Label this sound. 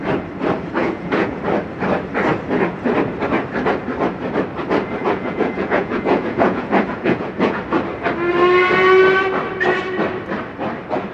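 steam locomotive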